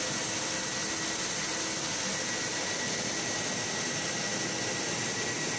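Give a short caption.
Molded floor-mat cleaning machine running steadily as a wet mat passes through its brushes: a loud, even whirring with a low hum and a thin, high, steady whine.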